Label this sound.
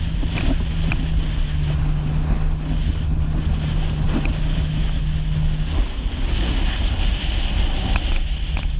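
personal watercraft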